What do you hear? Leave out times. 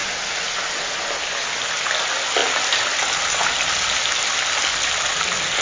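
Small fish deep-frying in hot oil in a kadai.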